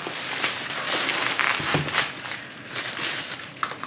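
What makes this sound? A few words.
plastic bag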